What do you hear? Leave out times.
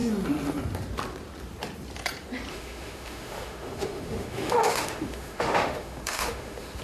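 Dancers' bodies and bare feet moving on a stage floor: scattered knocks and shuffles.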